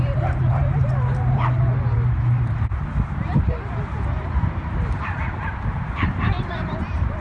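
Several small dogs yipping and whining in short wavering calls, with people talking in the background. A low steady hum stops about two and a half seconds in.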